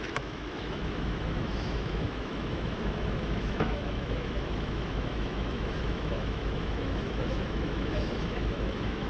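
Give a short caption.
Steady city traffic noise at a busy junction: a low rumble of vehicles.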